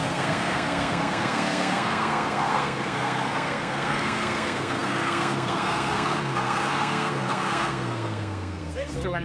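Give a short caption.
Mitsubishi Pajero 4x4 engines revving hard while driving through deep mud, the pitch rising and falling with the throttle.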